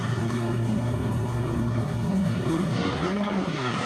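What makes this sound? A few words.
drift car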